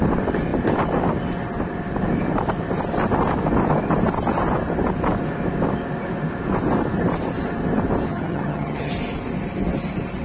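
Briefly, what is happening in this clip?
Passenger train coach rolling slowly along the track, heard from its open door: wheels rumbling and clattering on the rails, with short high-pitched wheel squeals coming again and again.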